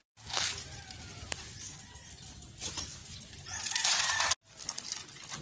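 A rooster crowing faintly over quiet outdoor background noise. A louder rush of noise builds later and cuts off suddenly.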